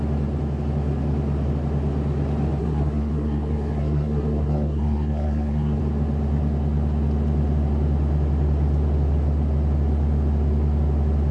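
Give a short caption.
Steady cabin drone of an Embraer EMB-120 Brasilia's twin turboprop engines and propellers in flight, heard from inside the cabin: a loud, even low hum with several held tones.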